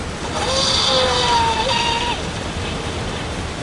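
Feilun FT012 RC speedboat's brushless motor whining in a steady high tone for about two seconds, starting about half a second in and stepping in pitch just before it stops, as the capsized boat works to right itself.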